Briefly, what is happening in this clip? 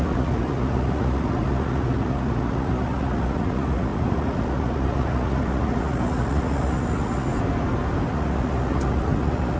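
Steady in-cab drone of a 2003 Toyota Tacoma pickup cruising at about 60 mph: engine, tyre and wind noise, even and without surges.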